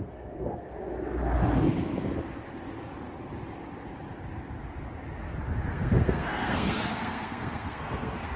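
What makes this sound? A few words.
wind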